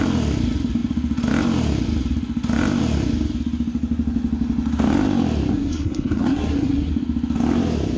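Jawa 42's 293 cc single-cylinder engine running loud and deep through aftermarket SC Project-style silencers, with about six short throttle blips over a steady pulsing idle.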